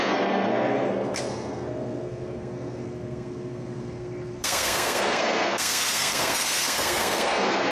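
FN P90 (5.7×28mm) firing full-auto: the echo of a burst dies away, a single sharp crack follows about one and a half seconds in, then a long burst of about three seconds starts about five seconds in, broken briefly near its start. The shots ring off the hard walls of an indoor range, over a steady ventilation hum.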